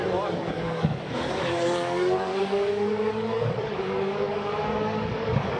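Supercars race car V8 engines at a street circuit, with one engine note rising slowly for a couple of seconds as a car accelerates.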